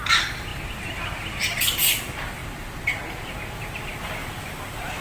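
Birds calling: a few short calls, one near the start, a cluster about two seconds in and another just after three seconds.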